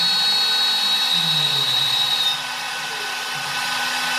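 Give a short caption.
CNC router spindle milling an aluminium plate.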